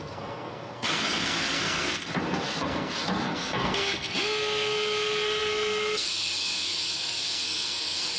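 Metalworking machine tools at work in a steam-locomotive repair shop, with abrupt cuts between them. First comes clatter and knocking, then a drilling machine whose whine rises into a steady tone about three and a half seconds in. A harsh hiss of metal cutting follows, and the noise drops sharply near the end.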